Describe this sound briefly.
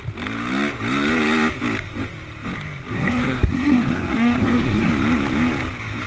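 Honda race quad's engine close to the onboard camera, revving hard with its pitch rising and falling over and over as the rider works the throttle and gears.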